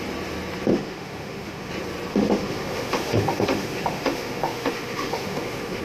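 A ladle knocking and tapping against a non-stick dosa pan as batter is poured and spread in circles: one knock about half a second in, then a string of irregular light taps and clicks over the next few seconds.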